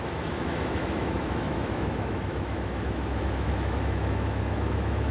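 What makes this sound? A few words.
ship engine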